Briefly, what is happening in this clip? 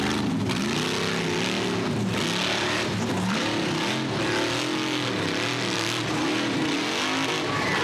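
Rock bouncer buggy's engine revving hard and repeatedly.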